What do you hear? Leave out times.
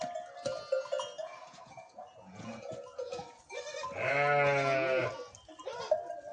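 Flock of sheep bleating.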